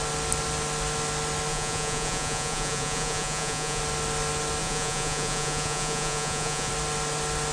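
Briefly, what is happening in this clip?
Steady electrical hum and hiss, with several unchanging tones at different pitches layered over the noise.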